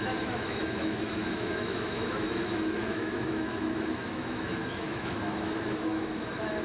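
Steady, even rumbling hum with a few faint held tones over it, unchanging throughout.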